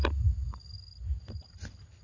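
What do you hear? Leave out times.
Forest insects: a steady high buzz with a high chirp repeating at an even pace, under a gusty low rumble of wind on the microphone.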